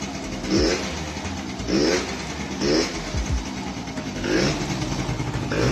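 Motor scooter engine, stripped of its body panels, running with short throttle blips about once a second, each a quick rise in pitch that falls back to the idle.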